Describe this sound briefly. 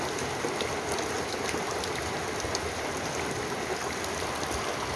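Steady rain: an even hiss with many small, quick drop ticks throughout.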